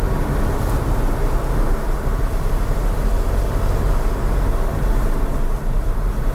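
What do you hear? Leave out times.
A car driving at steady speed: a continuous low rumble of road and engine noise.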